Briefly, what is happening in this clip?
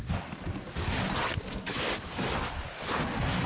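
Wind buffeting the microphone over the rough scraping and crunching of a loaded sled being hauled and braked through snow.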